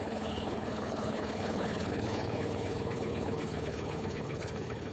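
A vehicle engine idling steadily, growing a little louder about two seconds in.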